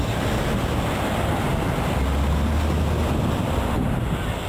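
Steady outdoor rush of wind on the microphone mixed with street traffic noise, with a deeper low rumble for about a second, a little over two seconds in.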